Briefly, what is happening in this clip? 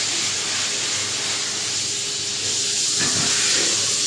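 A steady high hiss of background noise, with a few faint short knocks now and then.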